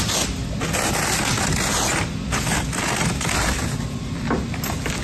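Clear plastic stretch wrap and the silver foil wrapping beneath it crinkling and rustling in irregular bursts as they are pulled and torn off by hand.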